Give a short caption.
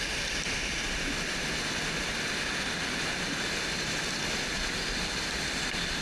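Rushing whitewater of a mountain torrent pouring over and between boulders.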